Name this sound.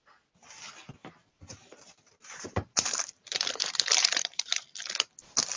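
paper rustling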